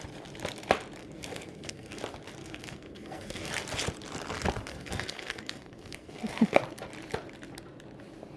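Plastic shipping bag crinkling and rustling as it is tugged and pulled by hand, a tough mailer that won't tear open easily. The crinkling is busiest about four seconds in.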